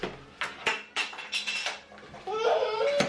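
Plastic takeout containers and dishes being handled and set down on a glass tabletop: a string of sharp clicks and knocks.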